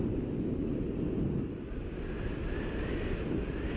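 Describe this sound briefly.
Wind rushing over the microphone of a camera on a hang glider in flight: a loud, steady rumble, with a faint whistle rising and falling above it.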